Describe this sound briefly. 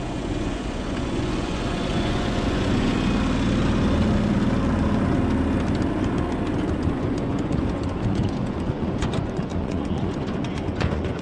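A ride-on miniature-gauge train rolls past close by on ground-level track.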